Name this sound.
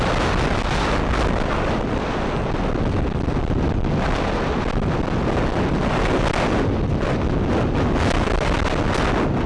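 wind noise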